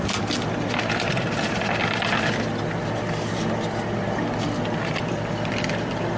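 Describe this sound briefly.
Plastic bag crinkling and water splashing out of it into a plastic tub.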